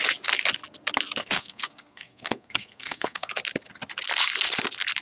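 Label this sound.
card pack wrapper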